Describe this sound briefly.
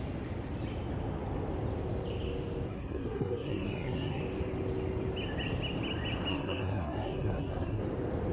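Woodland ambience: small birds chirping, with several quick trills, over a steady low background rumble.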